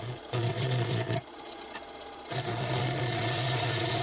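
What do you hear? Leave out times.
Wood lathe running with a steady motor hum while the spinning red cedar segmented bowl is worked, giving a rubbing, scraping noise over the hum.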